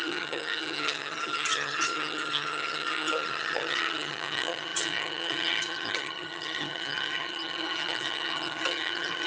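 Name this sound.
meat grinder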